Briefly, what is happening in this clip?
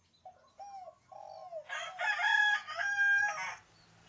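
Doves cooing in repeated short phrases.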